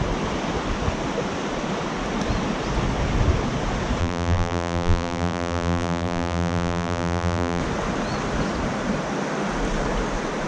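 Steady rushing hiss of a shallow trout creek running over riffles, with wind rumbling on the microphone that eases near the end.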